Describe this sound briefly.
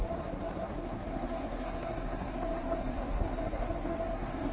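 Inside the cab of a JR 415-series electric multiple unit drawing to a stop at a platform: a steady electrical hum.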